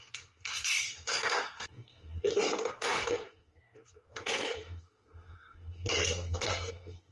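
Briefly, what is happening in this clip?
Hard plastic clicking and clattering in irregular bursts as a screwdriver backs a small screw out of a plastic toy's battery cover and the cover is lifted off and pressed back on over the AA batteries.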